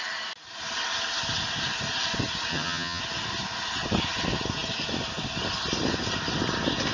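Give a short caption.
LNER A3 Pacific steam locomotive Flying Scotsman moving slowly on the line, steam hissing steadily from its open cylinder drain cocks.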